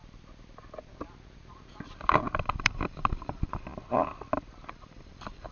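Handling noise: a flurry of knocks, clicks and rubbing on the camera as it is shifted, loudest from about two to four and a half seconds in, with a few lighter ticks after.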